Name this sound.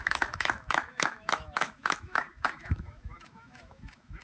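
clapping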